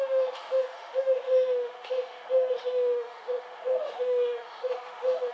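A dove cooing: low coos repeated in short phrases of a few notes, one phrase after another, with faint high chirps in the background.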